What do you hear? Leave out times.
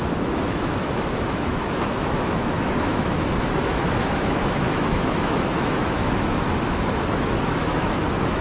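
Ocean surf washing in over a rocky shoreline, a steady rush of breaking waves, with wind on the microphone.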